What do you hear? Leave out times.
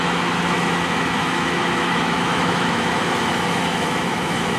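New Holland CR9.90 combine harvester running under load while cutting wheat.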